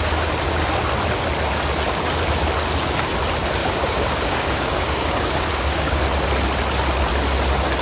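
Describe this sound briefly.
Shallow mountain river flowing over stones: a steady, even rush of running water.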